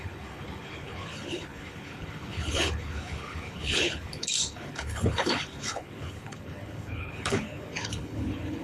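Steel ruler being laid down and shifted over sheets of card and a cutting mat: a handful of light metal clicks and knocks with brief scraping of paper in the middle.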